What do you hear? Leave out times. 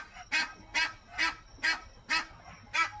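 Waterfowl calling.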